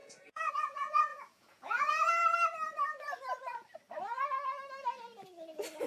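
A cat yowling in three drawn-out calls. The middle call is the longest, rising and then falling in pitch, and the last one slides downward.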